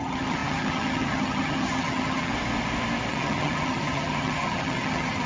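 Draft inducer motor of a Carrier 48GS gas package unit starting and coming up to speed within about half a second, then running steadily with a hum and a rush of air: the pre-purge at the start of a call for heat, before the burners light.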